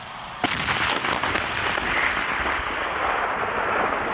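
Tank firing its main gun: one sharp blast just over half a second in, followed by a few cracks and a long, loud noisy tail.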